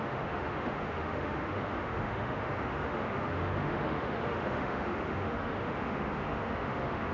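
Steady urban background noise: an even rumble and hiss of distant city traffic, with no distinct events.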